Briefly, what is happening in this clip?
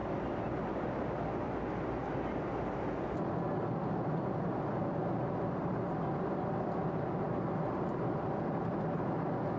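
Steady engine and airflow noise inside the passenger cabin of a Boeing 747 during its climb.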